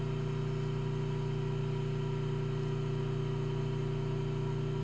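Steady electric hum of a Hardinge HC chucker lathe running on three-phase power, idling between cuts, even and unchanging.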